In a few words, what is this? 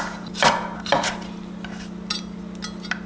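knife chopping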